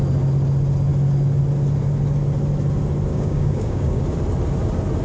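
Semi truck's diesel engine heard inside the cab while driving, a steady low drone with road noise; the drone eases a little after about three and a half seconds.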